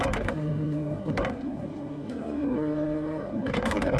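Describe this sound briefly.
Jaguar F-Type R's 5.0-litre supercharged V8 with a sports exhaust running at steady revs.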